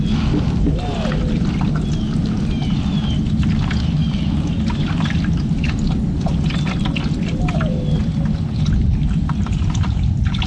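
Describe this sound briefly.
Water lapping and gurgling against a small boat's hull, with scattered light clicks and knocks.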